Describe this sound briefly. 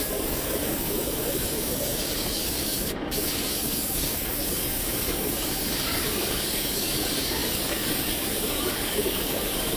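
Airbrush spraying paint onto a T-shirt.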